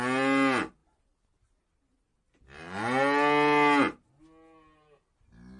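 Cattle mooing: two loud, drawn-out moos, the second lasting about a second and a half, then two quieter moos near the end.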